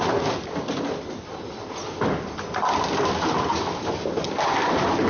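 Bowling alley din: balls rolling on the lanes and pins clattering, with louder knocks about two seconds in and again near the end, over faint background voices.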